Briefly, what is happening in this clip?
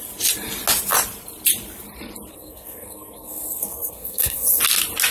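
Medicine bottles being handled: a few sharp clicks and rattles.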